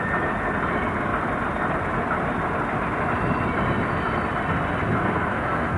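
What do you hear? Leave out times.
Diesel coach engines running steadily, a continuous rumble with a faint whine above it.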